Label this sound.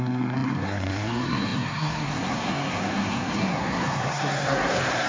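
truck engine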